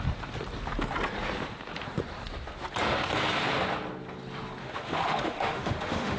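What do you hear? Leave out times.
Pigs being herded through wood-chip bedding: trotting, rustling and knocks against a wooden pen gate.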